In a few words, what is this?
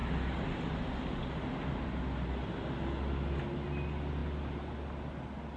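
road traffic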